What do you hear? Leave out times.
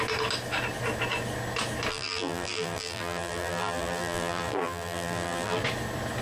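Clausing lathe apron gears clicking as the carriage handwheel is cranked by hand, the freshly oiled gears and pinion turning along the rack.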